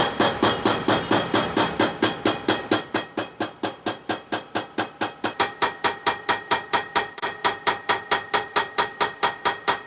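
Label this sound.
hydraulic breaker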